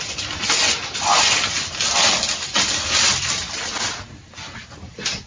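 A clear plastic sleeve crinkling and rustling as a plaque is slid out of it by hand: faint and uneven, dying down over the last couple of seconds.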